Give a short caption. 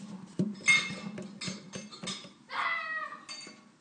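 Fingers pushing through and rubbing the rubber splash guard in a garbage disposal's stainless sink flange, with scattered small clicks and taps against the metal over a low steady hum.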